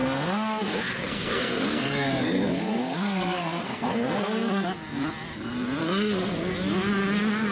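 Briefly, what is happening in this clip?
Youth KTM two-stroke motocross bikes running on a dirt track, the engine pitch climbing under throttle and dropping off again over and over through jumps and corners.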